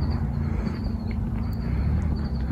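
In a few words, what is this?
cricket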